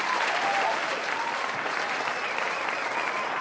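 Audience applauding, steady clapping with cheers and whoops gliding over it.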